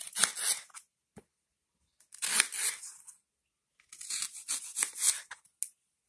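Kitchen knife slicing crosswise through a raw green banana, peel and all, on a plastic chopping board: three crisp cutting strokes with short taps of the blade on the board between them.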